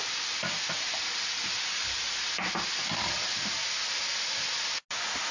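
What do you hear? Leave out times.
Beef köfte patties sizzling steadily on a preheated electric grill plate, frying in their own fat with no oil added.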